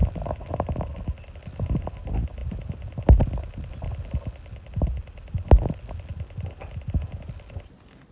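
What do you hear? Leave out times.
Pages of a photography book being turned and handled.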